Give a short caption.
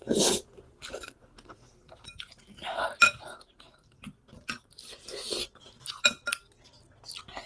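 Close-up eating sounds of noodle soup: chewing and slurping wet noodles in irregular bursts.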